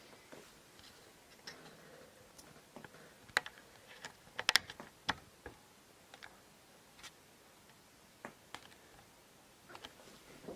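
Sporadic light clicks and taps from drawing materials being handled, with a quick cluster of sharper clicks about three and a half to four and a half seconds in.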